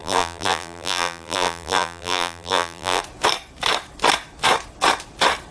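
Hand-twisted pepper mill grinding peppercorns: a gritty crunch with each twist, evenly repeated about two to three times a second.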